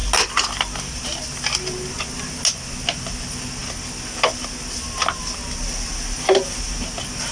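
Scattered sharp plastic clicks and small handling ticks as wire-harness connectors are worked by hand at a refrigerator's inverter board, with four louder clicks spread a couple of seconds apart.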